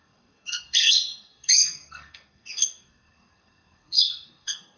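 Rosy-faced lovebirds calling: about seven short, high-pitched chirps, the loudest in the first two seconds, then a pause and two more calls near the end.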